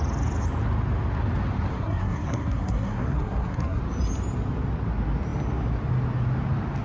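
Steady road traffic noise from passing vehicles, with a brief dropout just after the start.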